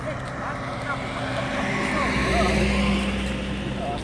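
A car passing close by on the road: its engine and tyre noise swells to a peak a little under three seconds in, then fades.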